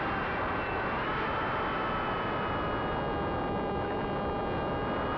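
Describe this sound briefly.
Brushless electric motor and propeller of an RC foam plane whining in flight under loud wind rush on the onboard microphone.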